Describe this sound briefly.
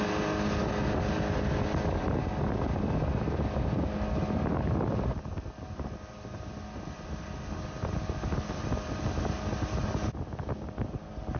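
50-horsepower Mercury outboard running at speed, with water rushing past the hull and wind on the microphone.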